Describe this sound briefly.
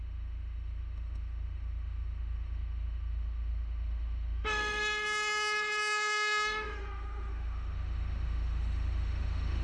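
SU46 diesel locomotive hauling passenger coaches, approaching with a rising engine rumble.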